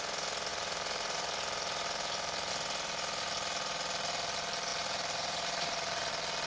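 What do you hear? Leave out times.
Court Lodge Mk1 toy steam engine running fast, its oscillating cylinder's trunnion bolt freshly tightened: a steady hiss of steam with a whir from the spinning crank and flywheel.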